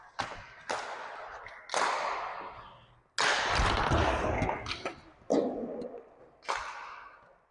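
Roller hockey play in an echoing arena: a string of sharp stick and puck impacts, each ringing out. The loudest comes about three and a half seconds in.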